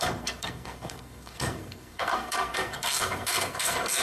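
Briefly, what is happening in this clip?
Hand socket ratchet clicking in quick runs as bolts on a small engine's starter shroud are tightened.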